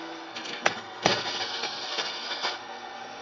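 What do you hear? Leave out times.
Laboratory liquid-handling workcell (plate stacker and pipettor) running.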